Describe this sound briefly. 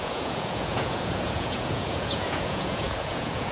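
Steady wind rustling through tree leaves, with a low rumble and faint, scattered bird chirps.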